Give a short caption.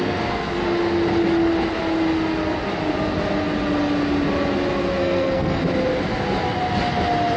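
Kintetsu 1420 series electric train running, heard on board: a steady wheel-on-rail rumble with scattered rail-joint clicks.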